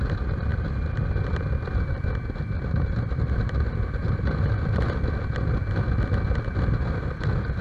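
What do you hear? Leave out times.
Motorcycle engine running while the bike is ridden, heard from an onboard microphone, with wind noise.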